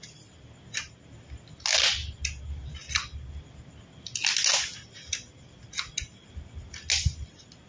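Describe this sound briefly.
Stiff plastic florist wrapping sheet crinkling and rustling as it is handled and unrolled.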